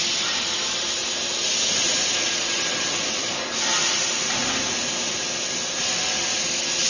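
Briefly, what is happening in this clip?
Steel wheel rim roll forming machines running.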